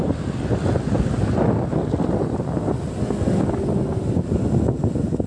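Wind buffeting the microphone of a bicycle rider's camera while riding along a road: a steady, rumbling rush of noise.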